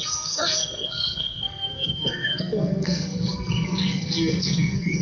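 Small birds chirping and tweeting repeatedly in short, high notes, with a low rumble that grows louder about halfway in.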